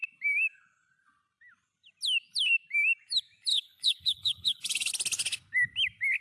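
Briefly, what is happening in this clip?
Green leafbird (cucak ijo) singing.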